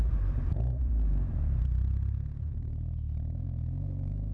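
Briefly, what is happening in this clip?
2015+ Subaru WRX's turbocharged flat-four through an Invidia catted J-pipe and Agency Power titanium quad-tip cat-back exhaust, heard at the tailpipes while driving.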